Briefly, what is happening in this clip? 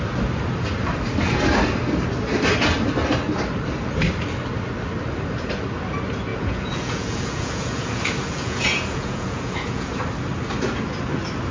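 A commercial gas wok burner running steadily under a wok of hot frying oil, with sizzling and the clinks and scrapes of a wire strainer against the wok as fried pieces are lifted out and drained.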